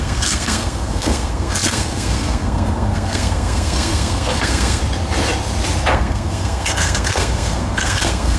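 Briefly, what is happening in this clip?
Hoof knife paring the sole of an overgrown horse hoof.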